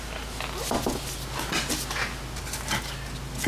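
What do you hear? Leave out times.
A new motorcycle rear tire being set at an angle and forced onto a soaped, spoked BMW R1100R rim: scattered knocks and clicks of rubber and metal.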